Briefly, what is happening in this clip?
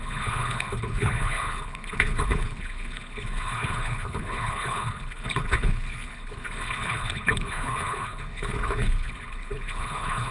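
A single rowing scull rowed at a steady low rate of about 17–18 strokes a minute. Water rushes along the hull and swells with each stroke.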